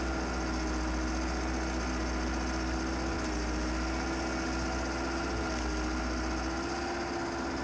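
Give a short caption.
Engine of the machine powering a silt sock auger bucket, running steadily at high revs while the auger churns through frozen mulch.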